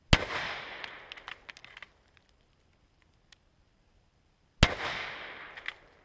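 Two shots from a K98k Mauser rifle in 8mm Mauser, about four and a half seconds apart. Each sharp crack trails off in a long echo, with a few small ticks after it.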